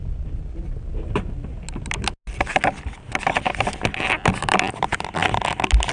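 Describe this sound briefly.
Steady low rumble heard from inside a stopped passenger railway carriage.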